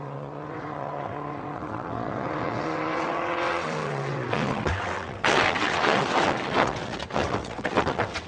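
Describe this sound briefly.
A car engine running as the car drives along.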